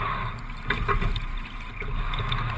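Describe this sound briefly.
Single racing scull being rowed at a steady low rate of about 17–18 strokes a minute: water washing along the boat.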